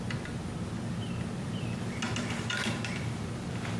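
Light clicks and taps of a steel cleaning rod worked by hand down a rifle barrel, driving a greased lead slug through the bore, with a short cluster of sharper taps about halfway through.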